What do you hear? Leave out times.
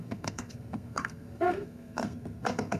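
Silicone push-pop bubble fidget toys being pressed by fingers.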